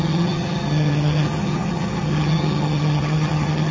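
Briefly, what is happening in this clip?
Quadcopter's electric motors and propellers heard from its onboard camera.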